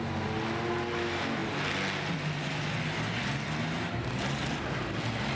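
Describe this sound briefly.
Engines of several demolition derby mini trucks and vans revving hard, their pitch rising and falling again and again, with a few sharp knocks of the cars colliding.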